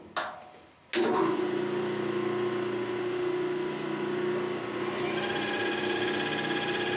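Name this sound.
drum sander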